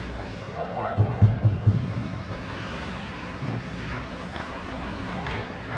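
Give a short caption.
Ice hockey game sound in an indoor rink.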